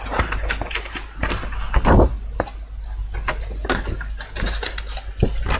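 Sheets of patterned paper and card rustling and tapping as a stack is leafed through and shifted on a cutting mat, with a louder knock about one and a half seconds in.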